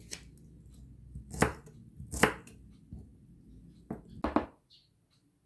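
Kitchen knife chopping Asian shallots on a wooden cutting board: about five separate, unevenly spaced knocks of the blade on the board. The sharpest come about one and a half and two and a half seconds in.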